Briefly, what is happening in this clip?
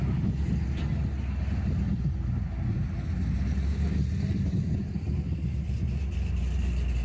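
A vehicle engine running steadily, a constant low rumble.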